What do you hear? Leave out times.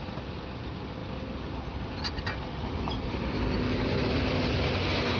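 Intercity coach bus driving slowly past close by.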